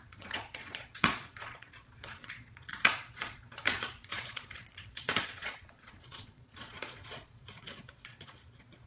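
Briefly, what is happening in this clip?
Plastic snack-chip bag crinkling as it is handled and opened: an irregular run of crackles and rustles.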